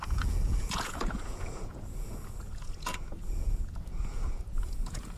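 Handling noises as a red snapper is held on fish grips and laid across a measuring board in a kayak: a few sharp knocks and taps over a low rumble.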